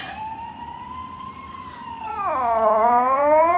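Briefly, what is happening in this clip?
Small poodle howling in long, drawn-out notes.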